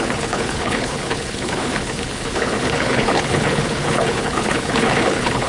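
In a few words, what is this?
rain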